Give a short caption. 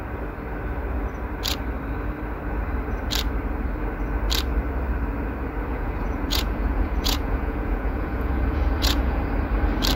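Low, steady rumble of an approaching class 754 diesel locomotive with its train in the distance, slowly growing louder.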